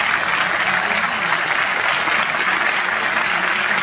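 Cinema audience applauding, a dense, steady clapping.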